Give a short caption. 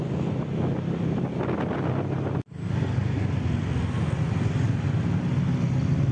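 Motorcycle engine running steadily while riding in traffic, with wind buffeting the microphone.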